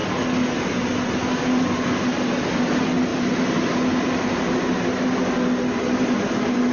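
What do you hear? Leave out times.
Madrid Metro train running through an underground station: a steady rumble of wheels on rail with a steady hum from the train's motors.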